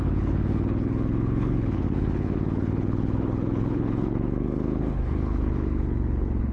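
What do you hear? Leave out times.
Honda Africa Twin CRF1100L's parallel-twin engine accelerating through the gears.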